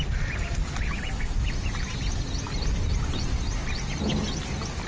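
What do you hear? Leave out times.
Ducklings peeping faintly, a scatter of short high calls over a low background rumble.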